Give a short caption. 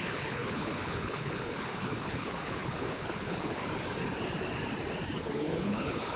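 Monsoon-swollen river in flood, brown floodwater rushing and churning in turbulent waves: a steady, unbroken rush of water.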